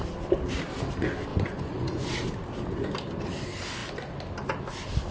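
Hands working among a photocopier's wiring harness and plastic cable clips: soft irregular rubbing and rustling of cables, with a few small clicks.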